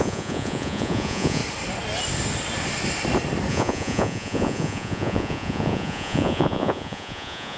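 Mumbai Metro Line 1 train running along its elevated concrete viaduct and rounding a curve: a steady rolling rumble with irregular surges.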